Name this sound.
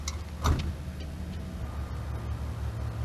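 songbird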